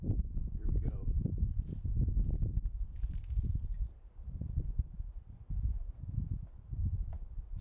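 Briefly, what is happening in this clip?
A detailing brush sloshed and plunged in a bucket of soapy water close to the microphone.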